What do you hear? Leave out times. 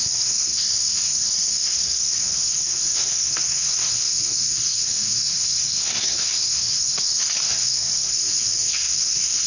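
Steady high-pitched drone of an insect chorus.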